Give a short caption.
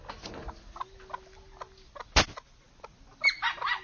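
Chickens clucking in short, repeated calls, one of them drawn out and held.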